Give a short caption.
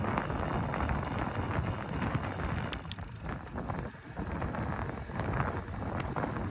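Ride on a Specialized Turbo Vado electric bike: tyre noise on concrete mixed with wind buffeting the microphone, throughout. A faint, high, steady whine comes and goes a few times.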